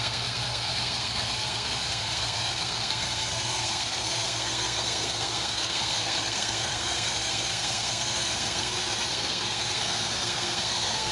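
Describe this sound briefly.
Several diesel farm tractors running hard together, hauling a heavily loaded trolley.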